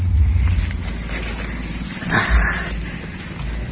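Footsteps and rustling through rice plants, with a low rumble of wind on the microphone and a steady high whine throughout. A louder rustle comes about two and a half seconds in.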